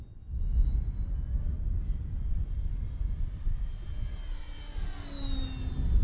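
Radio-controlled model plane's motor and propeller whining as it makes a low pass, the pitch dropping as it goes by about five seconds in. Wind rumbles heavily on the microphone throughout.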